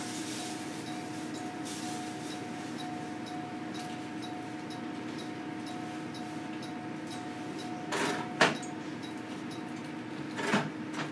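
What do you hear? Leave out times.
Inside a JR Kyushu 813 series electric multiple unit standing still: a steady electrical hum with a constant higher tone, and a few sharp knocks and clicks from the car.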